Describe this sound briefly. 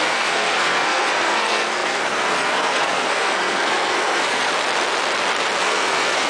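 Chevrolet Camaro SS V8 launching down a drag strip.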